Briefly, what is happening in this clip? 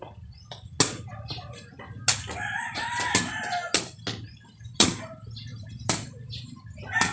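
A sepak takraw ball kicked back and forth.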